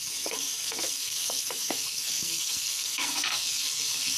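Onion, garlic and tomato sautéing in hot oil in a metal pot, sizzling steadily, while a wooden spatula stirs them with repeated short scrapes against the pot. The loudest scrapes come a little after three seconds.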